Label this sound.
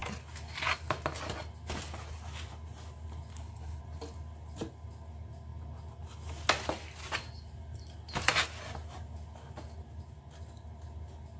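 pen on cardboard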